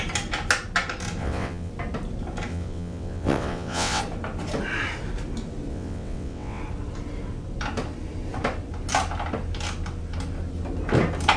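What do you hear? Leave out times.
Irregular clicks, clinks and knocks of hands handling tools and parts of a partly dismantled two-stroke generator.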